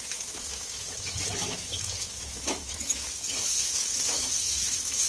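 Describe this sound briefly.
Egg frying in hot oil with chopped onions and green chillies in a kadhai, sizzling steadily while a spatula scrapes and taps the pan as the egg is scrambled.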